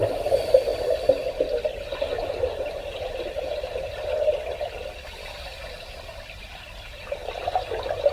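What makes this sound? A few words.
underwater bubbles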